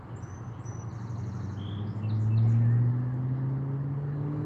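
Small bird chirping in a few quick twittering phrases during the first half, over a steady outdoor background noise. Underneath, a motor vehicle's engine hum slowly rises in pitch and is loudest about two and a half seconds in.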